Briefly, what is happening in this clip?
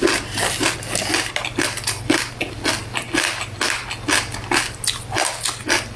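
Crunchy buckwheat groats being chewed.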